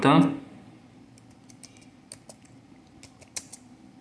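Laptop keyboard being typed on: a handful of faint, unevenly spaced key clicks, with one louder click near the end.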